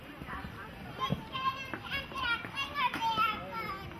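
Children's voices calling out in a run of short, high-pitched calls starting about a second in, with a single thump a little after the first call.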